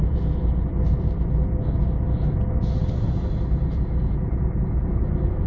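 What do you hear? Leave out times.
City bus heard from inside the cabin while driving: a steady low rumble of engine and road noise.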